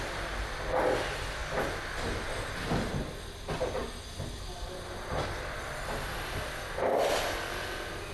Beitou, Taipei - Being renovated house
Beitou District, Taipei City, Taiwan, 15 October 2012, 11:24